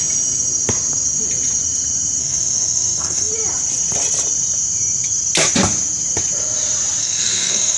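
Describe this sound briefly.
Recurve bows being shot.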